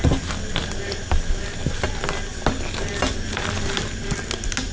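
Fingers mixing and gathering soft, wet khichuri on a stainless steel plate: irregular wet squishing with many small sharp clicks.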